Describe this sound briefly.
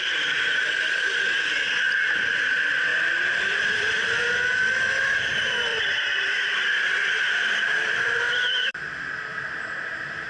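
Electric go-kart's motor whining, its pitch rising and falling over and over as the kart speeds up and slows through corners.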